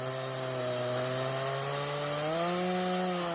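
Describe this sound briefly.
Stihl MS 231 two-stroke chainsaw at full throttle, ripping a log lengthwise along the grain.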